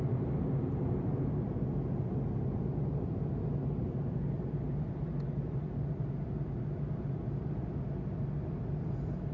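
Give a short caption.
Steady low rumble of jet engines and airflow inside an Airbus A330-200 cabin at cruise altitude, with a faint hum over it.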